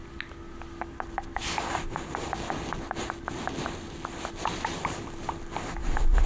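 A quick series of small, sharp clicks, several a second, close to the microphone, over the steady hum of air conditioners. A low rumble comes near the end.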